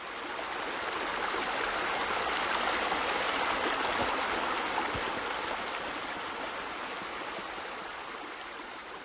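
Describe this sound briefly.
Running water, a steady rushing sound like a stream or fountain.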